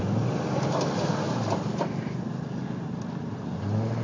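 A vehicle engine running steadily with a low, even hum that eases a little mid-way and strengthens again near the end, with a few faint clicks.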